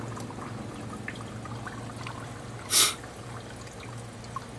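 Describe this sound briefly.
Aquarium water trickling and pouring steadily.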